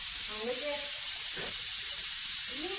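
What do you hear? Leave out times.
Steady high-pitched hiss with a faint murmuring voice beneath it, a few soft sounds rising and falling in pitch.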